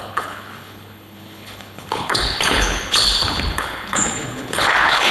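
Table tennis ball in play: a couple of sharp pings, then from about two seconds in a fast rally of pings as the celluloid ball strikes the bats and table. Near the end the point is won and the spectators break into applause and shouts.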